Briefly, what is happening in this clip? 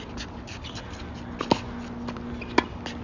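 Tennis rally on a hard court.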